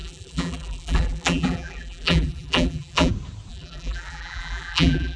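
Hammer blows on wood, a run of sharp knocks in irregular groups, the loudest near the end, as wooden roof battens are nailed to the frame of a small shed.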